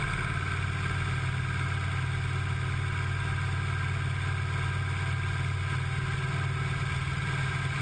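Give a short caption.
Wittman Tailwind's piston engine and propeller running steadily in flight, with a constant rush of wind over the microphone.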